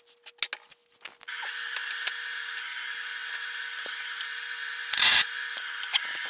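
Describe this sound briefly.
Wire-feed welder tack-welding a steel washer onto a steel plate.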